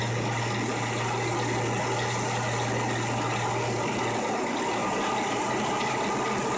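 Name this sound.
mixer grinder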